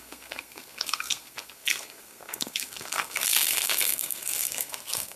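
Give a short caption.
Close-miked biting and chewing of an onion bagel filled with onion cream cheese: the crisp crust crunches at each bite amid chewing.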